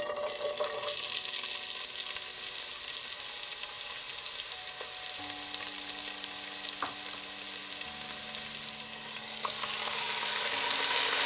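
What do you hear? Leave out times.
Chopped red onion dropped into hot vegetable oil in a nonstick pot, sizzling as it starts to fry.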